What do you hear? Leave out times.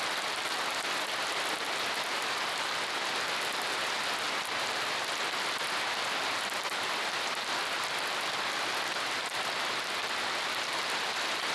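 Heavy summer rain falling steadily: an even hiss scattered with fine drop ticks.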